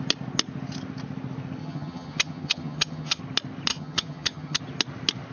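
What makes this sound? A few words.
hand tool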